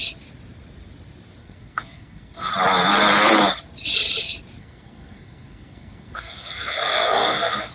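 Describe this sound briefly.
A man snoring in steady sleep.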